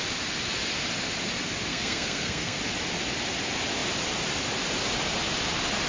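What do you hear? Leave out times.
Heavy ocean surf breaking on a beach: a steady, unbroken rush of noise.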